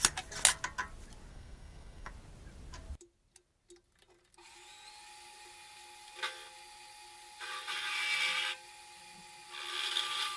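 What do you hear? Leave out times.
Benchtop metal lathe running with a faint steady motor whine, broken by six short bursts of hissing cutting noise as the tool takes cuts in the bar stock.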